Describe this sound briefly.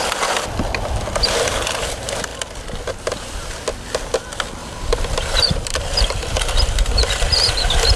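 Plastic crawler tracks and blade of a toy Caterpillar bulldozer grinding and scraping through wet sand as it is pushed by hand.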